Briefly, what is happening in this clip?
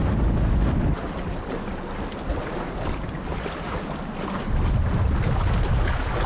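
A 20 hp outboard motor running steadily under wind buffeting the microphone and water rushing past the hull.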